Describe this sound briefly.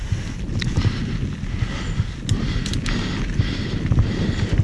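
Mountain bike descending fast on a dirt and loose-stone trail: knobby tyres rumbling and crunching over the ground, with wind buffeting the action-camera microphone. Sharp clicks stand out from the bike a few times.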